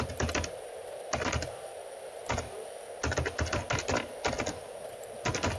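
Computer keyboard being typed on: quick clicking keystrokes in short irregular bursts of a few keys each, with brief pauses between the bursts.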